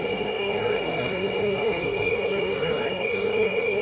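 A steady electrical hum made of several fixed tones over a light hiss, unchanging throughout.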